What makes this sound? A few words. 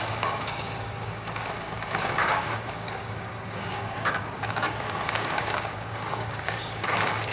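excavator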